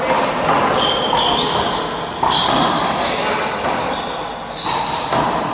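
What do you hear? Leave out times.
Handball rally: a small rubber handball is slapped by hand and smacks off the wall and floor several times, echoing in a large hall, with sneakers moving on the court.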